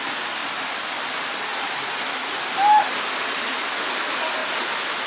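Small waterfall cascading over rocks: a steady rush of falling water. About two and a half seconds in comes one brief, short pitched sound that rises and falls.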